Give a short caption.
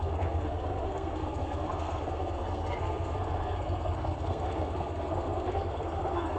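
New Holland compact tractor's diesel engine running steadily at low speed as it tows a loaded trailer.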